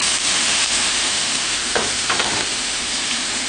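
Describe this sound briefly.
Potato wedges sizzling in hot oil in a frying pan, a steady hiss, with a few short scrapes and clicks from a spoon stirring them.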